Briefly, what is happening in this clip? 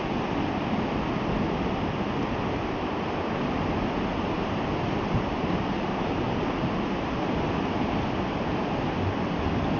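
Steady rushing noise of fast-flowing river water below a sluice gate, mixed with wind.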